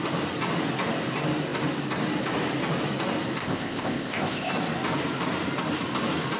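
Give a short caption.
Pow wow drum beaten in a steady, even beat, with the jingling and rustle of many dancers' bells and regalia and the hubbub of a large crowd.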